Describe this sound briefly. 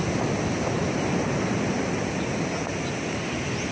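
Outdoor ambience: a steady rushing background noise.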